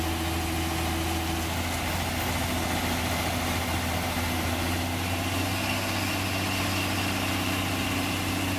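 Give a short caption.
Heavy diesel truck engine idling steadily, a low, even drone.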